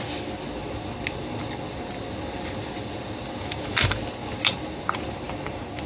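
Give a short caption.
Lithium-ion battery cells and their plastic and tape wrapping being handled by hand: the wrapping crinkles and tears, with scattered sharp clicks and knocks at irregular intervals as cells and parts are set down and picked up.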